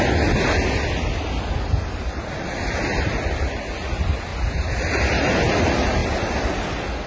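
Small waves breaking and washing up a sandy beach, swelling in twice, with wind buffeting the microphone.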